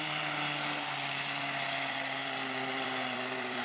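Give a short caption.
Modified diesel pulling tractor running hard under full load as it drags the weight sled, its engine note wavering up and down.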